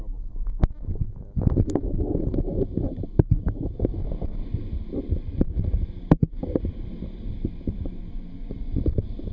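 Muffled underwater rumble and handling noise from a submerged camera as a large octopus's arms wrap around it, with a few sharp knocks, the loudest about six seconds in.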